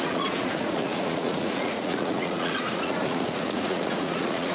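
Steady rumbling clatter of a Tilt-A-Whirl in motion, heard from inside a spinning car: the car and platform wheels rolling over the ride's steel track.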